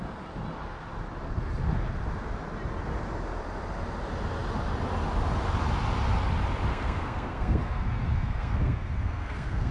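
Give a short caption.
Wind buffeting the microphone of a head-mounted camera on a moving bicycle.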